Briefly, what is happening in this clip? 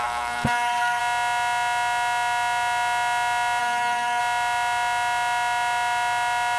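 Steady electrical hum made of several fixed tones.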